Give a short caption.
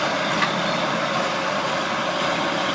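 Massey Ferguson 1200's Perkins six-cylinder diesel running steadily under load while pulling a four-furrow plough.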